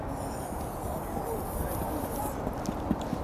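Steady low outdoor background noise with faint distant voices and light footfalls of a player sprinting on artificial turf.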